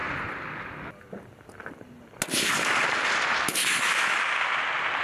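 H&K M110A1 7.62 mm semi-automatic rifle firing two shots about a second and a quarter apart, each sharp crack trailing off into a long echoing rumble across the range. At the start, the echo of an earlier shot fades away.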